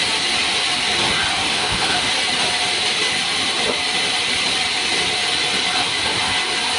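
Vertical band sawmill blade cutting pine into crate slats, a loud steady hiss that does not let up.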